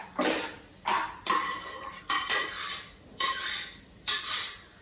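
Spoon scraping and knocking against the inside of a metal pressure cooker as thick cooked moong dal kootu is emptied into a bowl. The clanks come one or two a second, each with a short metallic ring.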